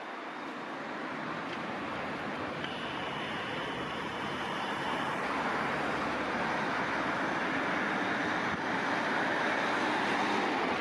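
A tram approaching on its rails, its running noise growing steadily louder over several seconds, with a thin high tone for a couple of seconds about two and a half seconds in.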